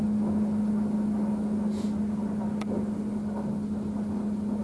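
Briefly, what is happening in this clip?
Running noise of an ET2M electric multiple unit heard from inside the car: a steady hum and rumble with scattered clicks from the wheels over rail joints.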